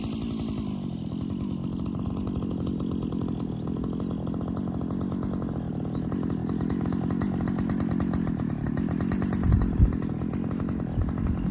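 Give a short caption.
Husqvarna 545RX brushcutter's two-stroke engine running at high revs under full throttle, with a brief dip.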